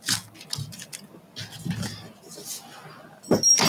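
Scissors cutting a small piece off a roll of clear plastic frisket film with paper backing: a few short snips, then a louder stretch of cutting and rustling film near the end.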